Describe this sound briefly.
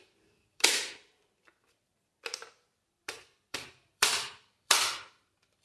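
Plastic front cover plate of a modular switch board being pressed and tapped into its frame by hand: about ten sharp snaps and palm slaps at irregular spacing.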